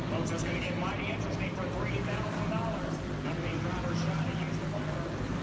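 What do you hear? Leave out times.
Several racing kart engines running steadily as a field of karts laps an indoor dirt oval, with voices heard throughout.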